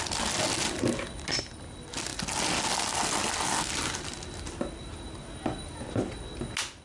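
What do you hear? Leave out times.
Clear plastic bag crinkling and rustling as a hair dryer is pulled out of it and out of its cardboard box.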